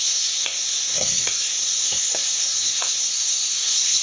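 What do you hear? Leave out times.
Marinated breadfruit and chicken pieces sizzling as they land in a hot pan of oil and sautéed onions, with a steady frying hiss. A wooden spatula clacks and scrapes now and then against the bowl and pan.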